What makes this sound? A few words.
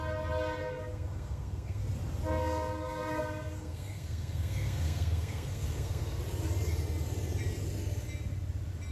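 train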